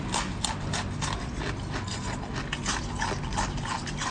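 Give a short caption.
Close-miked crunching and chewing of hard frozen ice, a fast, dense run of sharp crackles and snaps over a low steady hum.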